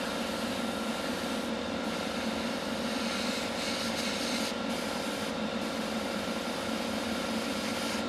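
Hobby airbrush compressor running with a steady hum, under the hiss of air through an airbrush; the hiss is strongest for about a second midway.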